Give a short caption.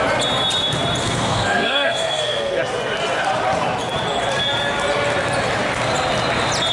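Busy indoor volleyball hall: a constant babble of players' and spectators' voices from many courts, with volleyballs being hit and bouncing on the court floor. Several short, steady, high whistle blasts, typical of referees' whistles, sound at intervals.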